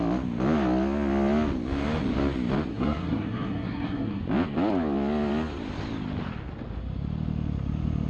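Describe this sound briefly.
Yamaha YZ250F four-stroke motocross bike ridden hard on board, its engine revving up and dropping back again and again through jumps and corners. There are a couple of brief lulls where the throttle is shut off.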